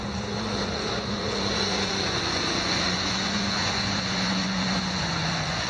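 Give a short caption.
Engines of modified off-road 4x4 trucks running under load, one steady engine note that wavers slightly.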